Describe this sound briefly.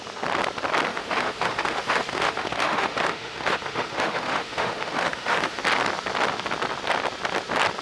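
Wind buffeting the microphone of a camera on a moving Yamaha motorcycle, with the bike's engine running underneath.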